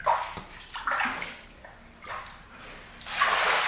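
Shallow floodwater splashing on a tiled floor under bare feet: a few short splashes, then a longer, louder splash near the end.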